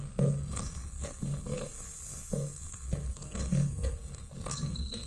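A spoon stirring thick chilli masala in oil in a clay pot, scraping about twice a second, with the oil sizzling underneath.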